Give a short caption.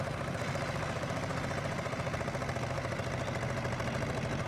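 Lanz Bulldog's single-cylinder hot-bulb two-stroke engine working hard under load, a fast, even train of exhaust beats.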